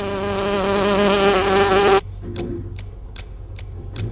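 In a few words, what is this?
insect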